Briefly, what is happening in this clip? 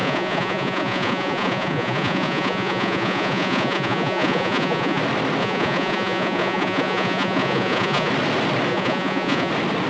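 Wind tunnel airflow.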